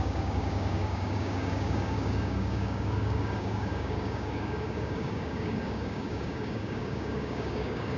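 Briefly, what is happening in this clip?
V/Line N-class diesel-electric locomotive pulling its train away from the platform.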